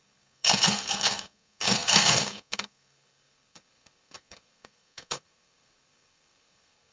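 Classic black sewing machine stitching in two short, fast bursts about half a second in, followed by a handful of light clicks.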